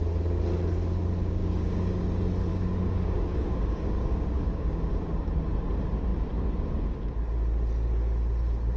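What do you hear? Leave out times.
1956 Mercedes-Benz 190 SL's four-cylinder engine running on the road with a throaty exhaust note, heard from the open roadster.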